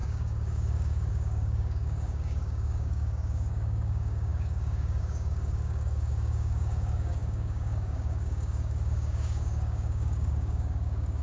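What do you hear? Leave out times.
Boat engine running steadily while trolling, a deep even drone heard from inside the wheelhouse.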